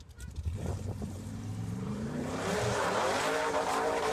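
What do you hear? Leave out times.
Rock bouncer buggy engine revving hard under load.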